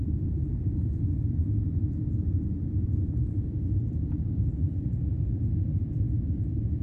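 Airliner cabin noise in flight: a steady low rumble of engines and airflow heard from inside the passenger cabin.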